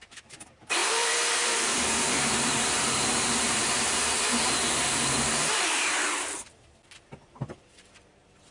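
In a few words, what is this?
chainsaw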